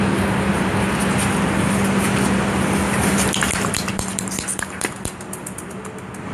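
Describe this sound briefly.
Steady background noise with a faint low hum.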